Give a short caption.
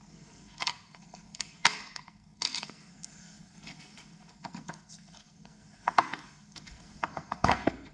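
Small metal screws clinking together in a palm.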